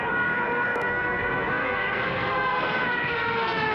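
A siren wailing on one sustained tone, its pitch rising slightly at first and then slowly falling.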